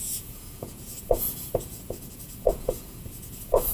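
Dry-erase marker on a whiteboard: about six short, faint strokes as a box is drawn and a word is written.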